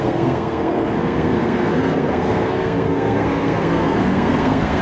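Cammed Chevrolet LT1 V8 in a Mazda RX-7 held at high revs through a drag-strip burnout, spinning the rear tires. The engine note stays loud and steady.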